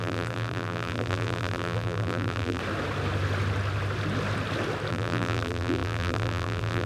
Roth an der Our, Deutschland - Bettel, border river Our
Am Grenzfluß Our der nach einer regnerischen Nacht gut gefüllt und aufgewühlt hier gut knietief Wasser führt. Das Geräusch des fließenden Wassers. Im Hintergrund das sonore Brummen von Fahrzeugen auf der nahe liegenden Bundesstraße.
At the border river Our. After a rainy night the river is well filled with water and here about knee deep. The sound of the troubled water. In the background the sonorous hum of traffic at the main street.
7 August, 13:15